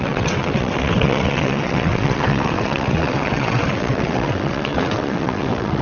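Diesel multiple unit train approaching slowly, its engine running as a steady low rumble, with wind on the microphone.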